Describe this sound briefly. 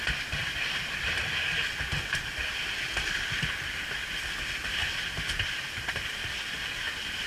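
Monte toboggan's wooden runners sliding down a steep asphalt street: a steady scraping hiss over a low rumble.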